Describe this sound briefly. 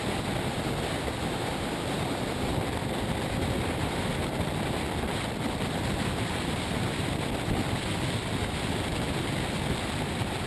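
Race car at speed heard from its onboard camera: a loud, steady rush of wind buffeting the microphone over the car's running engine and road noise.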